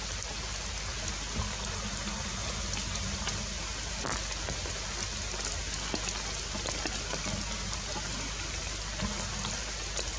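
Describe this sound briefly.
Rain falling on forest foliage: a steady hiss with many scattered sharp drips.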